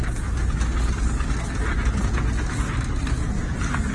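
Low steady rumble with faint scattered clicks and rustles: handling and movement noise from a phone carried while walking.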